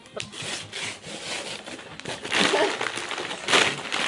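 Wrapping paper being torn and crinkled off a gift, a run of rips and rustles with the loudest tears about two and a half and nearly four seconds in.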